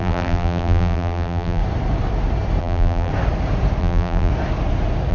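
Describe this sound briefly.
Steady road and wind noise inside a moving vehicle with the front window open: a constant low rumble of engine and tyres, with wind rushing past the open window now and then.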